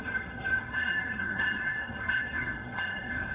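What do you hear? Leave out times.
Railroad crossing bell ringing in rapid, even strikes at a lowered-gate grade crossing, over the low rumble of a stopped passenger train.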